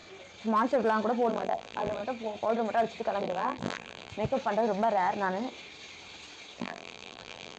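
A woman talking, with a single sharp click about four seconds in. Her talk stops near six seconds, leaving a faint steady hiss.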